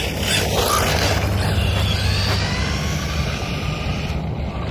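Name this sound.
RC car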